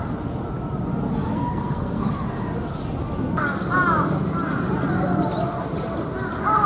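Crows cawing in short runs of calls, the loudest about halfway through and again near the end.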